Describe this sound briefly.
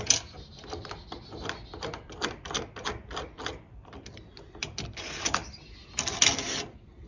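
Irregular small clicks and clinks of bolts, washers and plates being handled and fitted by hand into a truck-rack side rail over the bed's stake pocket.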